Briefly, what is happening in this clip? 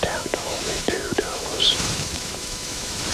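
A person whispering softly, with a few short, sharp clicks in between.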